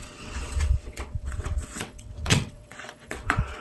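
Tarot cards being handled: faint scattered clicks and soft rustles as cards are drawn and slid against each other.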